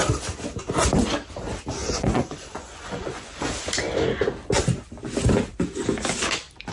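A taped cardboard shipping box being opened and its contents handled: irregular crackling, rustling and tearing with scattered sharp knocks.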